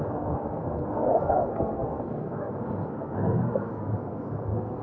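Steady outdoor background noise with faint, short high chirps of small birds scattered through it.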